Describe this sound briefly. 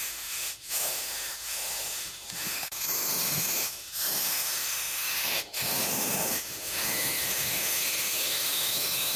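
Aerosol spray-paint can hissing in repeated bursts as green paint is sprayed onto a small diesel engine's casing.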